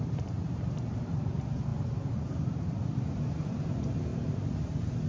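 Steady low rumbling background noise with no distinct events, and a faint steady high-pitched tone above it.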